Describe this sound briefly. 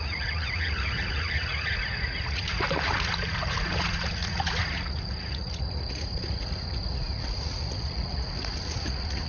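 Lakeside ambience: a steady cricket drone over a low rumble.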